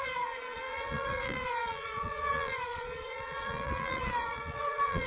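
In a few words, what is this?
model aircraft engine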